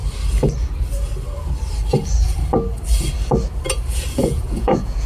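Hand rubbing fat into the inside of a new unglazed clay tagine to season it before first use, with about eight irregular light knocks and clinks against the clay.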